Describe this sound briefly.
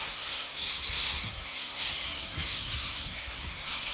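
A huge flock of rose-ringed parakeets screeching together on the ground as they feed: a dense, continuous chorus of shrill squawks with no break.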